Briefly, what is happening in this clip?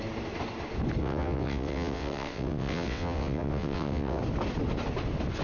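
Diesel-hauled passenger train carriage running along the track, heard from aboard: a steady rumble of wheels on rails with irregular clicks and clacks over the rail joints.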